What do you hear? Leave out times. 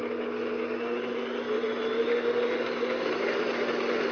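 Electric stand mixer running steadily, its flat beater mixing flour into cake batter in a glass bowl.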